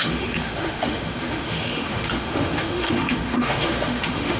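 Mouth sounds of eating chicken feet adobo by hand: scattered soft clicks and smacks of chewing and sucking on the bones, a few louder ones about two and a half to three seconds in.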